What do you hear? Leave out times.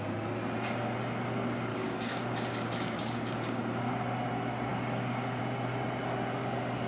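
BearCat chip spreader's diesel engine running steadily as the machine works along the road.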